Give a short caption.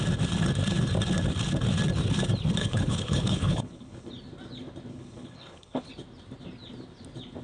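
Stone pestle grinding black pepper and coriander seeds in a stone mortar, loud and steady.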